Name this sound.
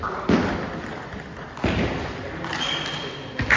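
table tennis ball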